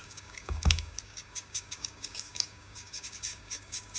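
Ink-blending sponge dabbing and rubbing ink onto the edges of a skull cutout: a run of soft, quick scratches, with a couple of light knocks about a second in.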